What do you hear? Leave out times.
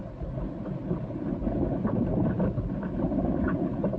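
Water lapping and gurgling against the hull of a small boat drifting on open water, with a little wind.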